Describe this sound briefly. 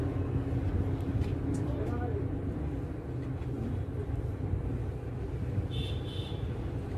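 Steady low background rumble, like distant traffic.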